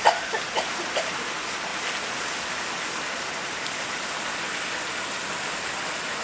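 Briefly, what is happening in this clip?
Steady hiss of water pouring from a pool's wall fountain and splashing into the pool.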